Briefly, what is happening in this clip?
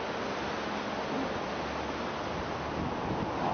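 Floodwater in a swollen river rushing over submerged banks and shallows, a steady noise of fast white water, with wind buffeting the microphone.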